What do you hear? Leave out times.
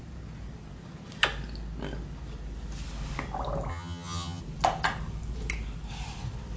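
Light clicks and taps of a plastic dropper against a silicone ice-cube tray as liquid is dripped into its wells.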